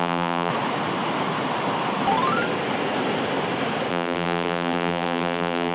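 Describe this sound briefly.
Mountain stream rushing steadily over rocks.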